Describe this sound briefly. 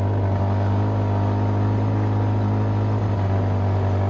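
Polaris RZR side-by-side's engine running steadily, a constant drone with no change in pitch.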